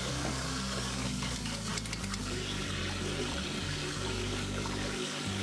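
Cold tap water running hard into a sink onto cooked thin noodles, with splashing as hands rub and rinse the noodles in the cold water.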